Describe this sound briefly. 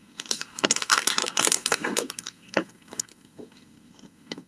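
A thin plastic zip bag and an empty plastic water bottle crinkling and crackling as they are handled, in irregular bursts with a few sharp clicks.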